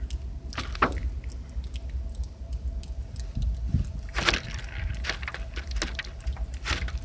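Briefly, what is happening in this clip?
Water dripping and trickling from pellet holes in plastic gallon water jugs, with a few short sharp clicks over a steady low rumble.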